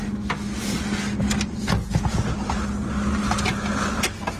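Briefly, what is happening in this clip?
Scattered light clicks and knocks of hand work on small metal parts: stiffener plates and nuts being fitted onto the soft top's rain rail studs, over a steady low hum.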